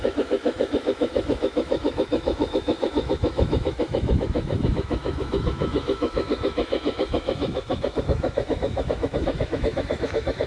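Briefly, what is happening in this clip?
G-scale Bachmann model steam locomotive running on its test run with a Railpro control board, making a steady, fast rhythmic pulsing as it pulls its coaches along the track.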